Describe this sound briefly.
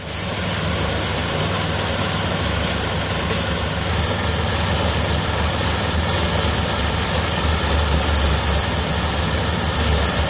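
Portable concrete mixer running.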